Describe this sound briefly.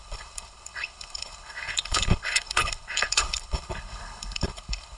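A scuba diver underwater breathing through a regulator.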